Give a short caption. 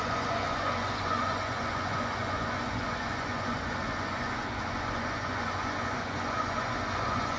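Metal lathe running and turning a steel bar for a steam nozzle: a steady machine hum with the noise of the cutting tool on the metal.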